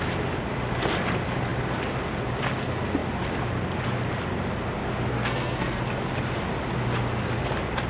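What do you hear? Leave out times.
Steady low engine drone of a boat on the harbour, under a constant wash of water and wind noise on the microphone, with a few brief sharp knocks now and then.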